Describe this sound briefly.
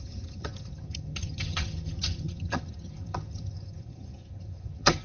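Ice axe picks and crampon front points striking and biting into thin ice: irregular sharp taps and cracks, some louder than others, over a low rumble.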